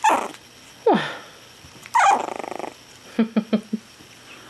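Six-week-old chihuahua puppy giving small high yips, each sliding down in pitch, then a longer, rougher call about two seconds in and a quick run of four short yaps near the end.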